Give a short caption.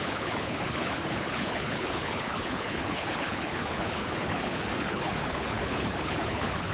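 Floodwater rushing steadily as a dense, even hiss.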